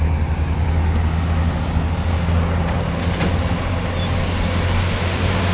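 Heavy diesel earthmoving equipment running with a steady low engine hum and a constant rumble of noise.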